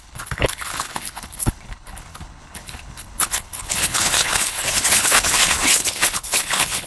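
Grass stems brushing and crackling against the microphone of a camera set down in tall grass: a faint, crackly rustle, quieter for a few seconds and picking up again about three and a half seconds in.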